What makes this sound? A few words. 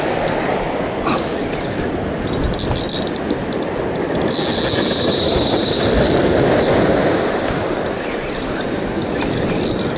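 fishing reel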